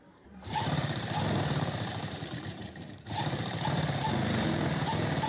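Domestic sewing machine running fast, the needle stitching along a piped neckline. It stops briefly about a third of half a second in and again for a moment about three seconds in, then runs on.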